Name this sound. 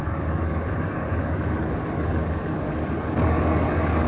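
truck engine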